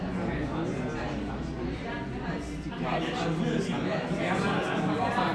berlin, friedelstraße: kulturverein kinski - the city, the country & me: kinski club
the city, the country & me: june 3, 2010
Berlin, Deutschland, 3 June, 23:25